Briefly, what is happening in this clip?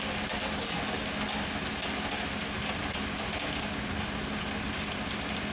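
Concrete mixer truck running steadily with a low hum while it discharges concrete down its chute, with scattered short scrapes and knocks from the work around it.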